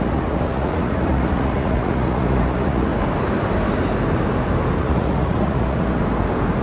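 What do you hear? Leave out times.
Steady rumble and rush of a moving river boat, engine and water noise together, with no breaks.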